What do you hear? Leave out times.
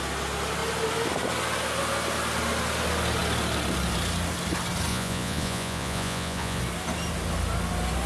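Propane-powered Yale Veracitor 60VX forklift engine running as the truck drives and manoeuvres, its pitch rising and falling with the throttle.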